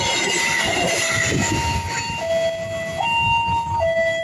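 A passenger train's coaches rolling past with a high wheel squeal, the noise fading away about one and a half seconds in. Throughout, a level-crossing warning alarm sounds two alternating tones, high and low, switching a little faster than once a second.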